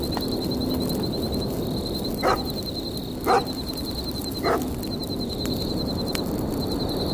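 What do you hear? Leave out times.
Campfire crackling over a steady wind.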